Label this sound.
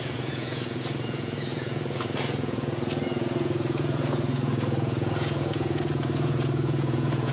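vehicle engine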